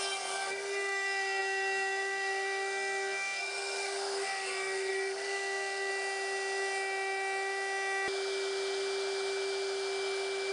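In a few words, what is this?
router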